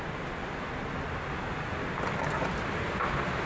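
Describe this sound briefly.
Handling a 2019 Proton Saga's rear seat and door.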